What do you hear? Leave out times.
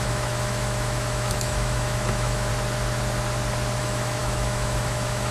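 Steady low electrical hum and hiss from the recording setup.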